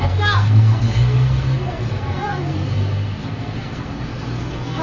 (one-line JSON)
{"title": "Tehran Province, Tehran, District, Shariati St, No., Iran - Streetnoise", "date": "2019-10-05 16:37:00", "latitude": "35.71", "longitude": "51.43", "altitude": "1219", "timezone": "Asia/Tehran"}